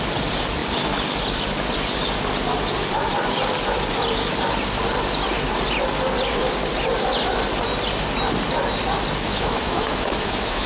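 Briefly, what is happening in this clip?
Outdoor ambience: a steady hiss with a low hum, and faint, scattered short chirps.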